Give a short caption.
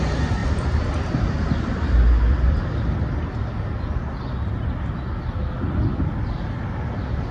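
A car passing close by through a street intersection.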